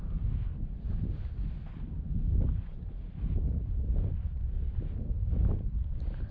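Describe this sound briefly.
Wind buffeting the microphone of a moving action camera, a heavy low rumble throughout.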